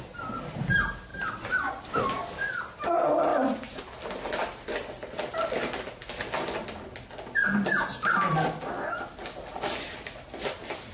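Puppies whimpering: runs of short, high, falling whines, with a louder, lower cry about three seconds in.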